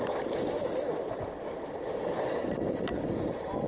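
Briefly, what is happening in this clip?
Water rushing and splashing against the hull of a moving sport-fishing boat, with wind buffeting the microphone.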